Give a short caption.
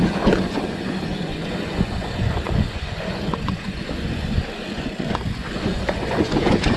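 Mountain bike descending a dusty dirt trail: wind rushing over the microphone and tyres running on dirt, with the bike rattling and giving scattered clicks and knocks over bumps.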